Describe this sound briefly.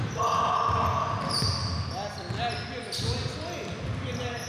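A basketball bouncing and being dribbled on a hardwood gym floor, with irregular knocks that echo in the large hall. Short high squeaks, like shoe soles on the court, come in among them.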